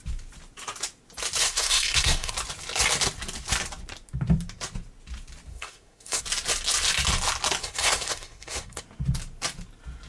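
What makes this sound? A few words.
card pack wrapper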